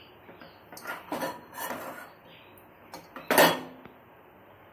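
Steel saucepan clattering on a gas stove burner as dough is scooped out of it: a few scraping knocks, then one loud, sharp metal knock about three and a half seconds in with a brief ring.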